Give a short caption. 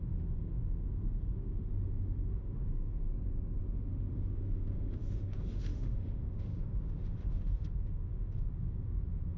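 A car being driven: steady low road and engine rumble.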